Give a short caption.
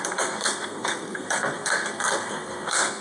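German Shepherd puppy eating dry kibble from a bowl.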